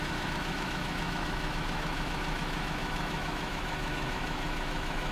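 Maruti Zen's carburettor engine idling steadily at about 900 RPM, its idle speed just set after tuning the idle mixture screw.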